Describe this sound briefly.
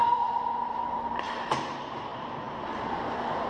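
Ice hockey play on an indoor rink: skates scraping and carving on the ice with sharp clicks of sticks on the puck.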